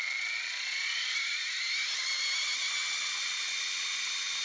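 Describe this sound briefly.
Radio-controlled desert buggy's motor and gears heard from on board, giving a loud, high-pitched whine that holds steady at speed.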